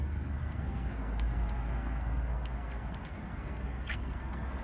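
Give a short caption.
Lexus IS 300 idling: a steady low hum that grows quieter as the walk moves from the tailpipes toward the front of the car, with a few faint ticks.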